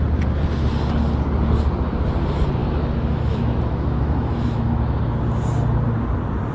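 A road vehicle's engine giving a low, steady rumble that drops away about five and a half seconds in.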